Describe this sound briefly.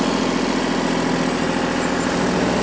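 Kubota L2501 compact tractor's three-cylinder diesel engine running steadily while the tractor noses its front loader up to a small leaning tree to push it over.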